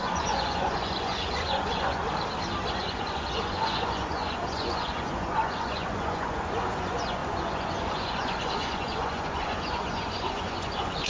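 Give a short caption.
Birds chirping and twittering in short, high calls over a steady background hiss, with a few sharp clicks.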